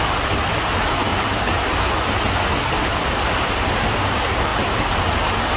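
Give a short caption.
Steady rush of running water: an even, unbroken hiss with no separate events.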